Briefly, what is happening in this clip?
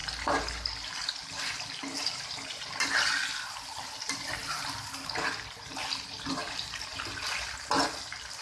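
Chicken frying in an oily sauce in an aluminium wok, a steady sizzle, with a metal spatula knocking and scraping against the wok as it is stirred.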